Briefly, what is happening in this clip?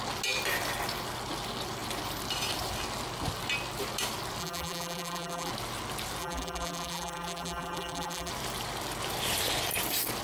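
Steady background hiss with a faint low hum, broken by a few light clicks and knocks.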